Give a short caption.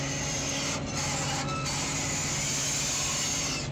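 Komatsu PC340LC hydraulic excavator's diesel engine running steadily under load while digging, with whining tones that rise and fall as the arm and bucket move.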